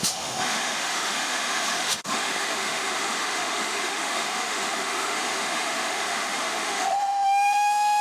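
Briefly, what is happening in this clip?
GWR 52xx 2-8-0 tank engine No. 5238 hissing steadily with escaping steam.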